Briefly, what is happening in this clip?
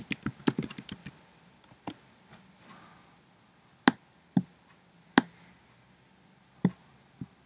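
Typing on a computer keyboard: a quick run of about a dozen keystrokes, the length of the command "adb devices" and Enter.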